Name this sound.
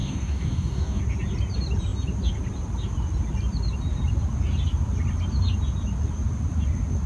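cast net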